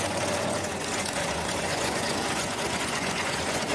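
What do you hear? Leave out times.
Chevrolet 409 V8 in a front-engine dragster idling loudly on open headers, a fast, even chatter that holds steady throughout with no revving.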